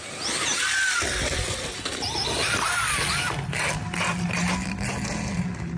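Losi Promoto-MX electric RC motorcycle running, its motor whine swooping up and down in pitch with the throttle, with a cluster of mechanical clicks from the chain drive in the middle and a steady low hum from about halfway on.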